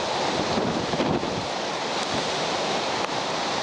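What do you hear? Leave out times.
Heavy rain and gusting wind of a tropical cyclone: a steady, even rush of noise, with wind buffeting the microphone.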